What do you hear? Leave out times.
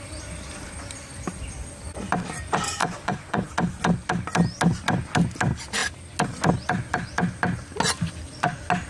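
Knife chopping on a wooden cutting board.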